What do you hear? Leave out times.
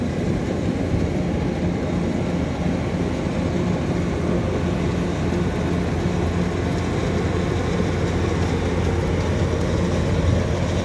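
Kubota DC-105X rice combine harvester running steadily while cutting and threshing rice: a constant low diesel engine drone that holds even throughout.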